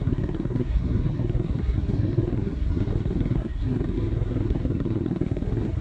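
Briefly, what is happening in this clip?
A Ducati Scrambler 800's air-cooled L-twin running through a full Termignoni titanium exhaust, idling steadily.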